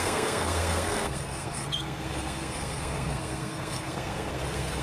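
Fishing boat's engine running under way, a steady low hum under rushing wind and water noise. The rushing eases about a second in.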